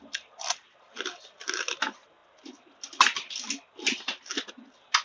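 A person chewing crunchy food with a closed mouth right at the microphone: irregular crunches in quick clusters.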